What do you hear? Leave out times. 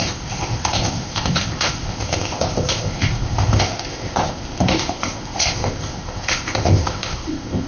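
Butter crackling and spitting under bread slices toasting on a hot buttered tava.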